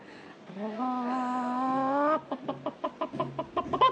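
A man imitating a wounded hen with his voice: one long drawn-out squawk, then a fast run of clucks.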